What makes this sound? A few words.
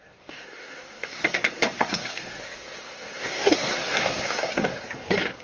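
impact wrench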